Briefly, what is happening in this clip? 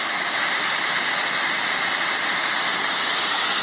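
Creek water rushing over rocks in a small cascade: a steady rushing noise.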